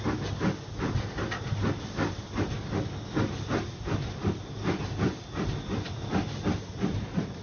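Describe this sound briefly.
LNER B12 4-6-0 steam locomotive working under steam, heard from its footplate: regular chimney exhaust beats over a steady hiss of steam.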